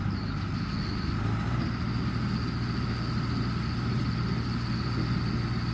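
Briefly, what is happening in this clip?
Old tractor engine running steadily, driving a John Deere square baler.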